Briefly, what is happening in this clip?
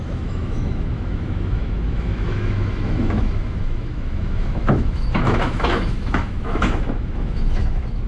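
Interior of a London bus in motion: steady low engine and road rumble.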